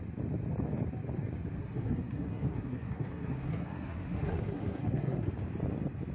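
Tractor-drawn harvester working across a field: a steady rumble of engine and machinery, with wind buffeting the microphone.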